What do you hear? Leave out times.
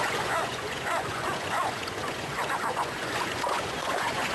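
Gulls calling over rushing river water.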